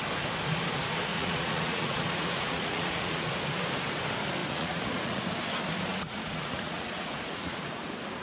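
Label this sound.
flash flood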